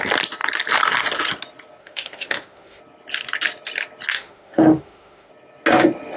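A small plastic bag crinkling as parts are unwrapped, thinning into scattered light clicks, then two knocks about a second apart as the parts are set down on a rack-mount server case.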